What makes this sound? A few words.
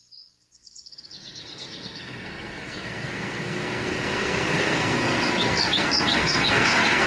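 car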